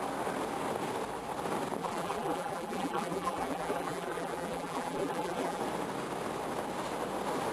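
A motor boat's engine running steadily under the constant rush of water churning in its wake.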